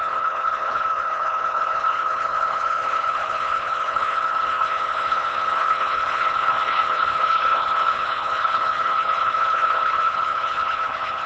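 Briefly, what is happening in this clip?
Model train running along the track.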